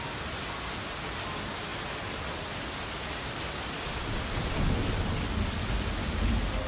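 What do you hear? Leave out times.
Steady rain.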